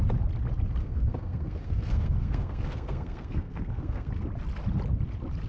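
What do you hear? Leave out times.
Wind buffeting the microphone over water splashing and slapping against the hull of a Hobie Outback kayak moving through choppy bay water.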